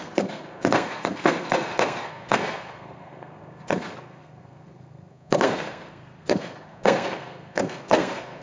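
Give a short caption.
WECO Paralyzer, a 39-shot 25 mm firework cake, firing its shells one after another: a rapid, irregular string of sharp bangs as the shells launch and burst, with two brief lulls.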